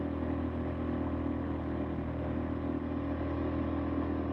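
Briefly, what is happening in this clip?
Suzuki 2.5 HP four-stroke single-cylinder outboard motor running steadily at constant cruising speed, pushing a small rowboat.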